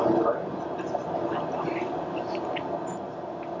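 Indistinct, low murmured voices over a steady hum.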